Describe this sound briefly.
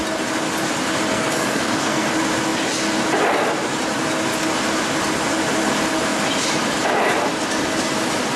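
A cold-rolled ribbed steel bar production line running.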